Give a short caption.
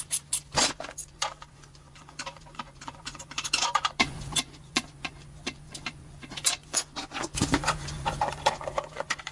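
Ratchet wrench clicking in quick runs, with hand tools clinking against metal, as the air compressor's pump is bolted back onto its new tank. A low steady hum comes and goes underneath.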